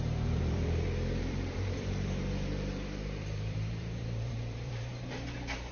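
Low mechanical hum of a running engine, several steady low tones together, loudest about half a second in and slowly fading. A few brief faint clicks near the end.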